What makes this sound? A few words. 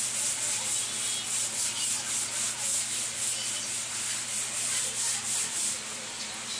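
floor scrubbing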